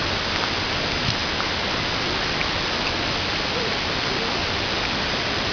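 Steady hiss, with a few faint clicks of a cat gnawing on a corn cob.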